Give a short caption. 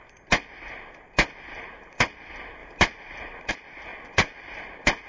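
Series of .22 Long Rifle shots fired at the car, heard from inside the car.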